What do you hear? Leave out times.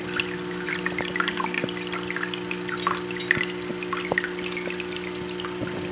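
Tabletop copper fountain running: water trickling down from copper leaf to leaf into its basin, a constant patter of small, irregular drips and splashes over a steady low hum.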